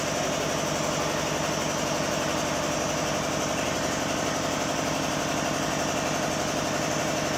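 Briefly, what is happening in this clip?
Milking machine's vacuum pump motor running with a steady, even hum.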